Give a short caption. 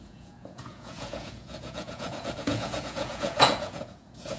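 Steady rubbing, rasping noise with a few sharp knocks.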